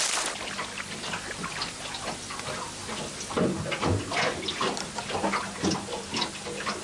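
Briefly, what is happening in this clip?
Water splashing and dripping in short, irregular bursts, over a faint low hum.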